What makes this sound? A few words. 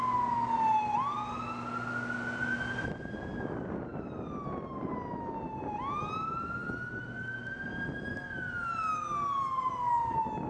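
siren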